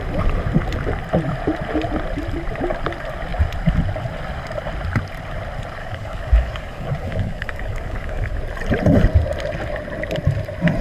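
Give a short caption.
Muffled underwater sound heard through a waterproof camera housing.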